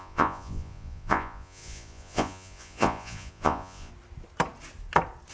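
About eight sharp, irregularly spaced knocks, as of a hand tool striking something hard, each followed by a brief falling ring.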